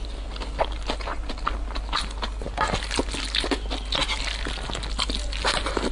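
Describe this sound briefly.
Close-miked eating of stir-fried glass noodles: steady chewing and mouth clicks, with four longer slurps spread through.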